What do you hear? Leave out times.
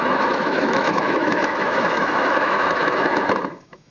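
Garden-railway model locomotive running on its track, its electric motor and gears giving a steady whine.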